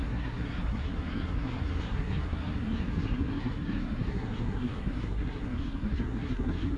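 Pacific steam locomotive working a train toward the listener, its exhaust chuffing in a steady, even rhythm over a low rumble.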